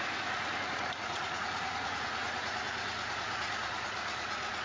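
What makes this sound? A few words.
motorcycle engine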